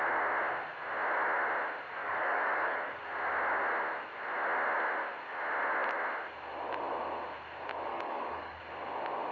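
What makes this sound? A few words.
shortwave radio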